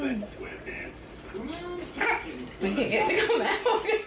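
People's voices in a small room: a few drawn-out, sliding vocal sounds, then livelier overlapping talk in the last two seconds.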